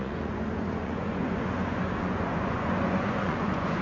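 Steady road traffic noise from cars passing on a multi-lane road, with a low engine hum underneath.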